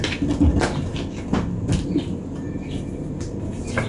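Tarot cards being handled and drawn from a deck: a few light, irregular clicks and taps of card on card and on the table.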